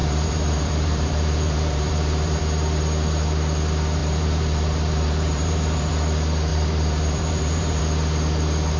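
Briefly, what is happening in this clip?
Steady, even-pitched drone of the Van's RV-7A's piston engine and propeller in level cruise, heard inside the cockpit.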